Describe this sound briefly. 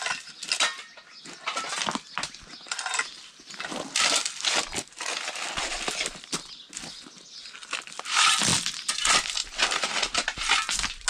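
Long-handled picks digging into stony ground: the metal heads strike and scrape rock and gravel in quick, irregular clinks and crunches.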